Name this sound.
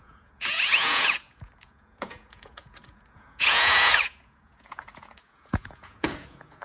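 power driver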